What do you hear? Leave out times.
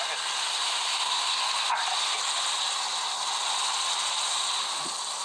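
A steady, rough hissing noise.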